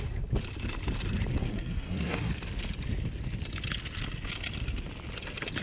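2014 Giant Glory downhill mountain bike rolling fast down a dirt and gravel trail: a steady wind rumble on the microphone, with tyre noise and a constant clatter of small knocks and rattles from the bike over rough ground.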